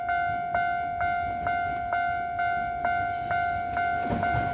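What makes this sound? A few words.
train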